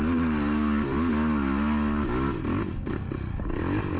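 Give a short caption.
ATV engine running under load, revving up and down repeatedly as the throttle opens and closes.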